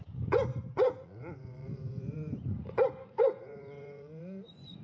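A dog shut in a pen barks and cries at the gate, wanting out. Two short barks come first, then a long wavering cry, then two more barks and another long wavering cry.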